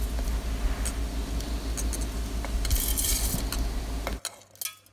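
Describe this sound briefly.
Roasted dal, pepper and coriander seeds being pushed off a plate by hand and falling into a stainless-steel mixer-grinder jar.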